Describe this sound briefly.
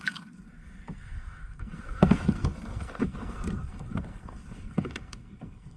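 A small crappie dropped back into the water with a quick splash.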